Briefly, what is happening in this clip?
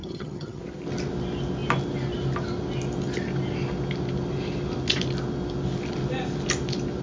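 A person chewing and biting into chicken wings, with scattered small mouth and finger clicks.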